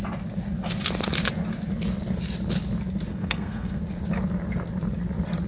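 Open wood fire in a metal burner flaring up under a wooden slab to char its face, crackling with scattered sharp pops over a steady low rumble.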